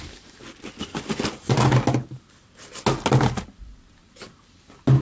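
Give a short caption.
Small shrink-wrapped cardboard boxes being set down and shuffled on a tabletop.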